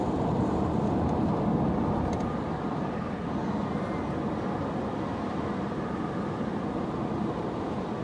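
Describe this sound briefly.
Steady road and engine noise of a car heard from inside the cabin while driving on a highway.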